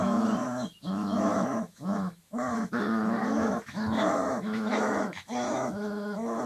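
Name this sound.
puppy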